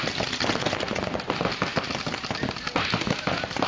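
Paintball markers firing in fast strings, a dense, unbroken crackle of sharp pops.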